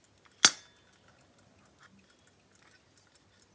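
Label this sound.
pocket watch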